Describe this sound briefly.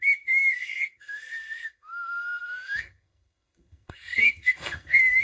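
A person whistling a tune by mouth in short breathy phrases.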